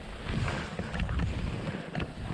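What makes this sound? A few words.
skiing wind noise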